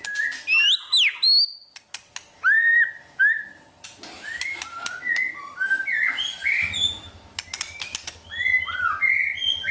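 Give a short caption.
White-rumped shama singing in the rapid 'trotol' style: quick runs of varied whistles, trills and sharp clicking notes in short phrases with brief pauses.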